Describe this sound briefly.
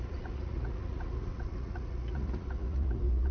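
Low engine and road rumble inside a car's cabin.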